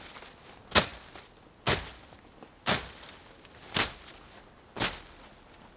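Condor Bushcraft Parang, a 13-inch 1095 carbon-steel blade, slashing through bramble and ivy undergrowth: eight sharp cutting strokes, about one a second.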